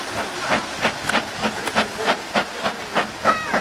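Steam locomotive working hard as it hauls a train of coaches: sharp exhaust chuffs come about three a second over a steady hiss of steam.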